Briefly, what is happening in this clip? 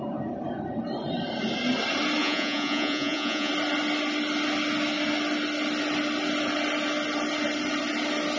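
CNC router spindle cutting a wood-based board: a steady electric-spindle whine over the hiss of the bit chipping the board.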